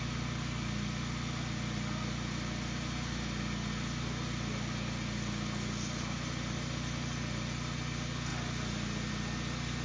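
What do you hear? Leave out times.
Sino Star S9 touchless car wash machine running with a steady low mechanical hum as its gantry works over a car.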